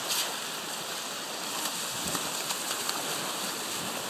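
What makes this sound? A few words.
waves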